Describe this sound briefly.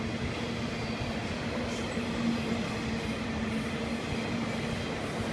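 Freight train of autorack and tank cars rolling past, steel wheels clicking over the rail joints in a quick rhythm.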